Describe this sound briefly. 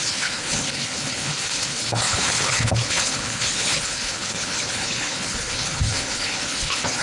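Unboxing handling sounds: scattered small clicks and taps as the parts of a camera mount are handled.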